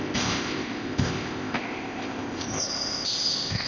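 A basketball being dribbled on a wooden indoor court, bouncing about once a second with the boom of a large hall. High sneaker squeaks on the floor come in over the second half.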